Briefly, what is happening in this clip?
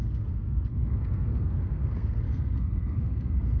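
Steady low rumble of a Shinkansen bullet train running, heard inside the passenger cabin, with a few short light clicks scattered through it.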